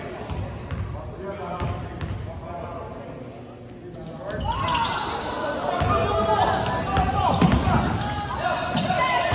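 A basketball bouncing on a hardwood gym floor during play, with players and spectators calling out; the voices get louder about halfway through as play picks up.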